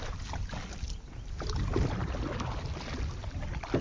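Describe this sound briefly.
Kayak paddle strokes: the blades dip and splash in the water, coming in uneven runs, over a steady low wind rumble on the microphone.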